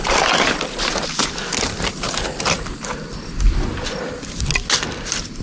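Dry leaves and twigs being handled as fire tinder: irregular light crackles and rustles, with two sharp snaps close together about four and a half seconds in.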